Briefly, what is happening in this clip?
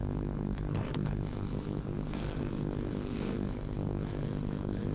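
An engine running steadily at constant speed, a continuous even drone, with a few knocks and thumps over it.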